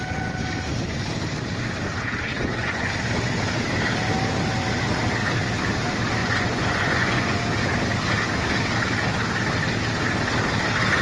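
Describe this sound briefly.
Class 45 'Peak' diesel locomotive 45060 working hard on 'thrash'.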